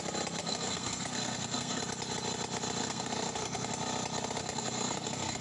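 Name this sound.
chainsaw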